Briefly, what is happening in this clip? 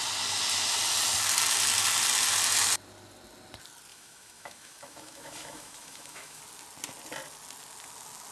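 Small rounds of pancake batter sizzling in a hot nonstick pan.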